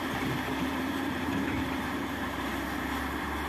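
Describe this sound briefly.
Diesel engine of a Sany SY215C hydraulic excavator running steadily under digging load, its note wavering a little.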